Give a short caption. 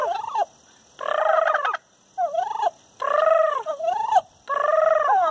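A white domestic turkey gobbling in a rapid series of about a dozen calls, each rising and falling in pitch, short calls alternating with longer ones.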